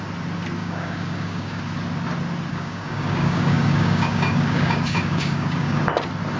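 A steady, low mechanical hum of a machine or motor running in the background. It grows louder about two and a half seconds in and drops back just before the end, with a few faint ticks over it.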